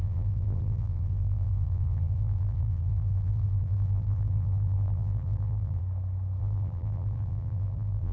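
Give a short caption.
Toyota Tundra pickup driving downhill, heard from a camera on its roof: a steady low rumble of wind and road noise.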